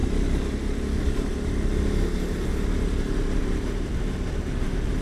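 KTM RC 390's single-cylinder engine running steadily while the bike is ridden along the road, a dense low rumble with no change in pace.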